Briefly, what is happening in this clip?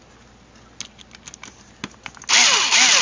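Cordless drill with a screwdriver bit driving a small screw into a carburetor body.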